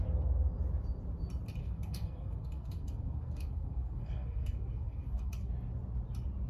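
Light metallic clicks and taps, a dozen or so at irregular intervals, from a valve spring compressor and valve keepers being worked on a 6.1 Hemi cylinder head during valve spring installation, over a low steady hum.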